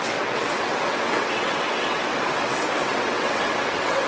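Steady room hiss with a few faint swishes of a marker drawing lines on a whiteboard.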